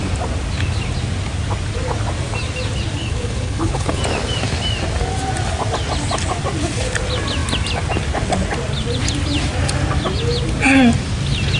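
Chickens clucking with small birds chirping in the background, over a steady low rumble. A brief, louder sound stands out about a second and a half before the end.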